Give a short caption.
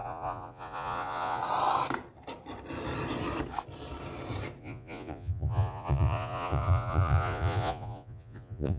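Leatherworking at a bench: scattered taps and clicks of tools and leather being handled.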